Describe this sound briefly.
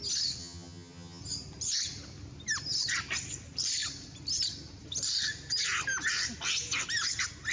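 A macaque screaming in short, shrill, high-pitched cries, over and over, while another macaque pins and wrestles it on the ground. These are distress screams of a female under attack by a dominant male.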